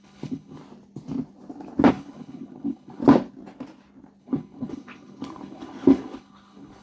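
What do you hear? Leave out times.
Cardboard board-game box being handled and its lid opened: scattered knocks, taps and scrapes of cardboard against a tabletop.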